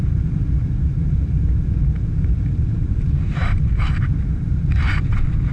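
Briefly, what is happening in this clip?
Steady low roar of jet-engine and airflow noise inside an airliner cabin climbing after takeoff.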